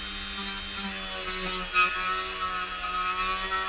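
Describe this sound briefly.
Mini rotary tool running at a steady speed with a motor whine, its bit grinding down cured epoxy on the plastic contact surface for the load cell of a floor scale; the rasp of the grinding swells and fades as the part is pressed to the bit.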